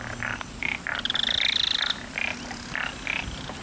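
Frogs calling: short calls repeating several times a second, with a louder, higher rapid trill lasting about a second near the middle.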